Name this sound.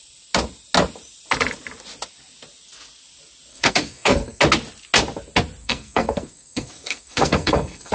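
knocking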